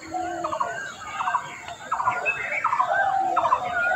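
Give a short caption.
Birds calling.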